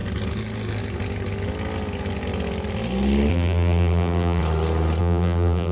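Boat engine running on the water. Its pitch wavers and dips, then about three seconds in a louder, steady engine note takes over.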